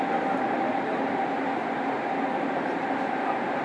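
Running noise of a JR Kyushu 103 series electric train (motor car MoHa 103-1510) heard from inside the car while under way in the subway, a steady rumble and rush with a thin steady whine above it.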